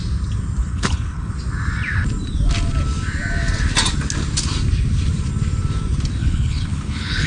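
Crows cawing several times over a steady low rumble, with a few sharp clicks and knocks of camping gear being handled.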